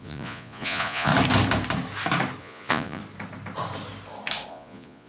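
A shower cabin's sliding-door roller wheel being handled at the door frame by hand: a scraping rattle about half a second in, then a few sharp clicks.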